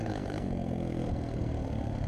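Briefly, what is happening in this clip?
Suzuki DR-Z125 pit bike's single-cylinder four-stroke engine being ridden, revving up and dropping back again and again as the rider accelerates and shifts.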